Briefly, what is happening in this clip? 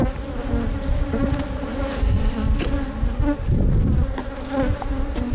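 Honeybees buzzing in large numbers around an opened hive: a loud, steady, wavering drone, with a few sharp knocks now and then. The colony is a defensive, mean-tempered one.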